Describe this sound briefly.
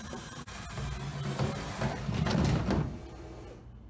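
Small electric motors of a LEGO Technic battlebot whirring over a steady hiss.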